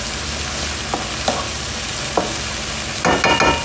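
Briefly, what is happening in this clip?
Diced bell peppers, garlic cloves and sofrito sizzling in butter in a nonstick frying pan, a steady hiss.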